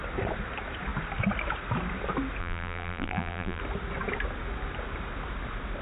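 Water splashing and sloshing in a stainless steel dog bowl as a dog paws and noses at it, in irregular splashes with the loudest about a second in.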